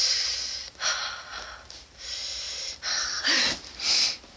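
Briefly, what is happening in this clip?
A person blowing warm breath into cupped hands: several long, hissing exhalations.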